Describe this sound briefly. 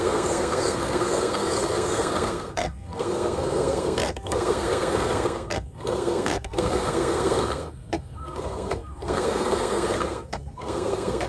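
A radio-controlled model truck's small electric drive motor and gearbox whirring as it crawls along.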